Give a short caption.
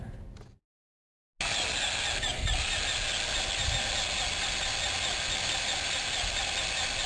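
A nine-cylinder Pratt & Whitney R-985 Wasp Jr. radial engine cranked over and over on its starter without catching.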